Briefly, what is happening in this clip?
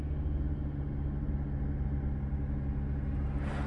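A car's engine and road noise heard from inside the moving car: a steady low rumble and hum.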